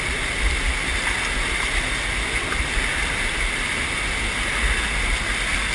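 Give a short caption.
River water rushing over rocks in rapids: a steady, even noise with a low rumble beneath and a few faint taps.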